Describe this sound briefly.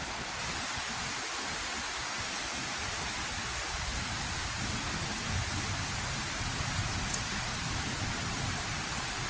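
Steady rain falling throughout.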